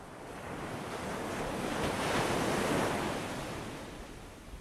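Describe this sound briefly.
Ocean surf.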